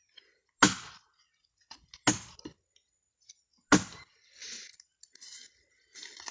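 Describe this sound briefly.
Hand chopping at a dry jurema trunk.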